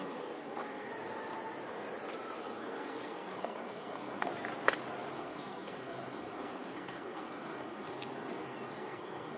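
Steady, high-pitched drone of insects in the trees, with a few soft clicks, the sharpest about five seconds in.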